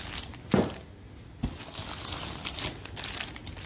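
Clear plastic bags of new suspension parts crinkling as they are handled, with two dull knocks about a second apart near the start.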